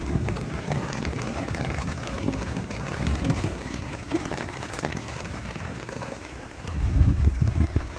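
Light rain falling on citrus trees and the ground, an even patter of many fine drop ticks. About seven seconds in, a low rumble swells for about a second.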